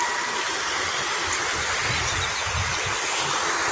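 Shallow river water running over a stony bed: a steady rushing trickle.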